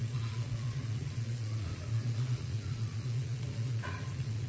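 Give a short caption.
Meat slices and small octopus sizzling on a tabletop Korean barbecue grill, over a steady low hum.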